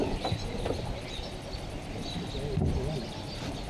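A single sharp thump in the metal fishing boat a little under three seconds in, over a low steady background rumble.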